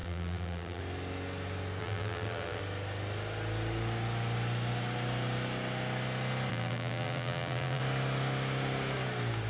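Mazda 2's 1.5-litre four-cylinder petrol engine running steadily, heard from inside the cabin, with the throttle held slightly open. Its speed rises slowly over the first half, holds, then falls back toward idle near the end.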